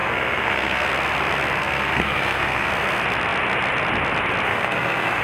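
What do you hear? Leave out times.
Cessna 152's four-cylinder Lycoming engine running steadily at low power, heard inside the cabin as a constant drone with a slight shift in pitch while the plane taxis slowly onto the runway.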